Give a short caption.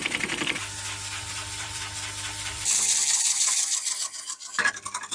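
Small model oscillating engines running in a string of short clips.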